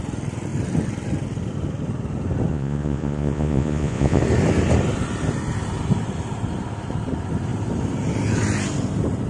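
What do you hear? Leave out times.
Road traffic.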